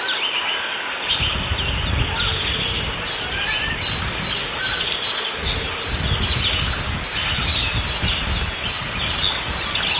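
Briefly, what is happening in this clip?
Many birds calling at once, a dense run of short, overlapping chirps and calls.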